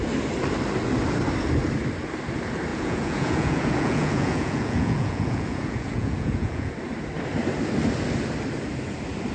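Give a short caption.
Small sea waves washing over shoreline rocks, with wind gusting on the microphone.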